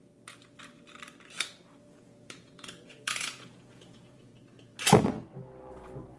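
Light clicks and knocks, then a little past halfway a loud sharp launch-and-landing as a Beyblade spinning top hits the plastic stadium. It then spins on with a steady low whir.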